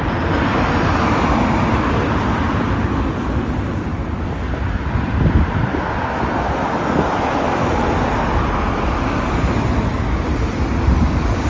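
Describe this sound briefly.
Road traffic: cars driving past, a steady rush of engines and tyres that swells and fades as vehicles go by.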